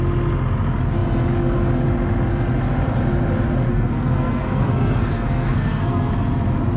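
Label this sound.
skid steer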